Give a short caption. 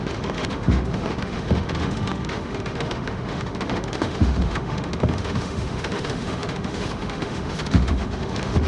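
Steady rain falling on a car's roof and windows, heard from inside the cabin, with a few soft low thuds scattered through it.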